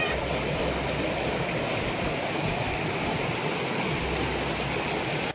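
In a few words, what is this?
stream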